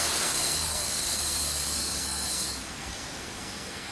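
Steady city street noise: a low traffic rumble under a high hiss that eases near the end.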